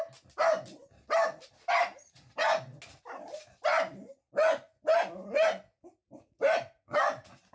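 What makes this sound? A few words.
dog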